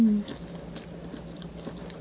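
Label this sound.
person eating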